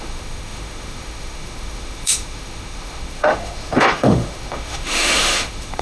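Handling at a wooden bookbinding desk: a faint click, then three sharp knocks in quick succession, followed by about a second of paper rustling as hands smooth the sheets of a text block.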